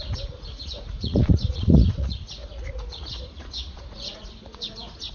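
Small birds chirping, a steady stream of short, high chirps, with two brief low rumbles about one and a half and two seconds in.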